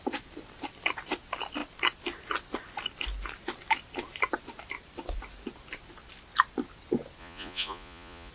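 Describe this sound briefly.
Close-miked chewing of raw sea bass sashimi.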